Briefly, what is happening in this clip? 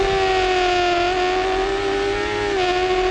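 2017 Yamaha YZF-R6's 600 cc inline-four engine screaming at high revs, heard from onboard over rushing wind. It pulls hard and climbs through the gears with quick upshifts, each one a sudden drop in pitch.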